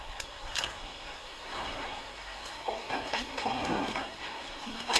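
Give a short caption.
Irregular knocks and clunks of a person climbing a ladder and stepping onto a metal roof.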